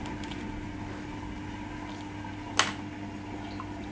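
Small plastic clicks from a reagent dropper bottle being handled, with one sharper click a little under three seconds in. A faint steady hum runs underneath.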